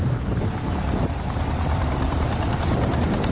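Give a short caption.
Wind buffeting the microphone of a moving motorcycle, with engine and road noise underneath.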